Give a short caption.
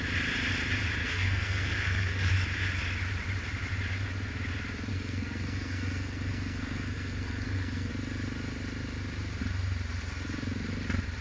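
ATV engine running under way on a rough trail.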